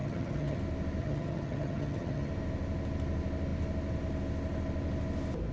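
Trawler yacht's single inboard diesel engine running steadily at cruising speed, a constant drone with a steady whine over a low hum. Near the end the whine drops away, leaving a duller low hum.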